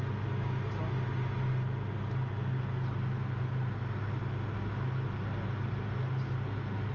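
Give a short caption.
Steady cabin noise inside a Cirrus SF50 Vision Jet in flight: the single Williams FJ33 turbofan and rushing airflow, a broad even rush over a steady low drone.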